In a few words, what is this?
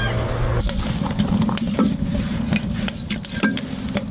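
rooster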